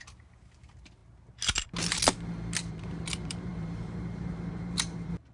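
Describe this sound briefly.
Gun-handling sounds: a revolver and a rifle being loaded and readied, a magazine seated and actions worked, heard as about a dozen sharp metallic clicks and clacks at irregular spacing.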